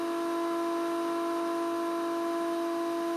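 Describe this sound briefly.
Triton TRA-001 router spinning its bit under a router table, running free with no timber in the cut: a steady, unchanging high-pitched whine.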